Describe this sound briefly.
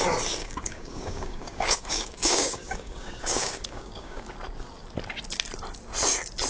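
Close-up eating sounds of a person biting into and chewing braised pork rib meat. Several loud bites come at uneven intervals, with quieter chewing between them.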